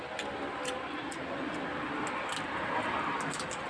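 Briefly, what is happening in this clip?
A person chewing and smacking their lips while eating chicken feet and cassava, close to the microphone: a run of small, irregular mouth clicks over a steady background hum.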